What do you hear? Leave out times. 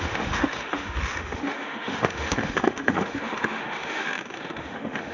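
Stones and gravel crunching, with many scattered clicks and knocks, as a mountain bike and its rider move over a rocky trail.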